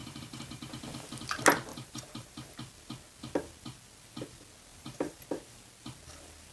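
Spin-the-wheel app on a tablet ticking faintly as its wheel spins: rapid ticks that slow down and space out, stopping about six seconds in as the wheel comes to rest.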